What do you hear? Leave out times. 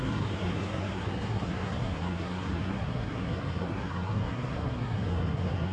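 Motorboat engines running steadily, mixed with the wash of waves and wind noise on the microphone.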